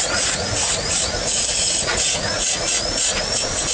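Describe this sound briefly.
Electric arc welding on steel tubing.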